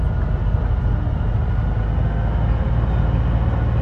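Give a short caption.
Heavy diesel earthmoving machinery (mini bulldozer and dump trucks) running continuously: a steady low engine drone, with engine pitch rising and falling a few times.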